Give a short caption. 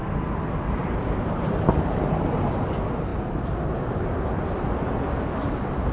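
City traffic noise: a steady rush of cars on the street.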